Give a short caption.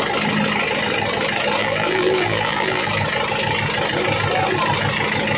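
Mahindra 575 DI tractor's four-cylinder diesel engine idling steadily, with an even, fast low chug.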